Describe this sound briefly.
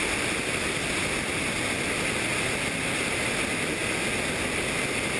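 Helicopter in flight: steady engine and rotor noise under heavy wind rush across the microphone.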